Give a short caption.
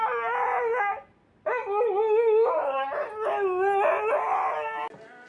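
A husky howling in long, wavering howls that rise and fall in pitch.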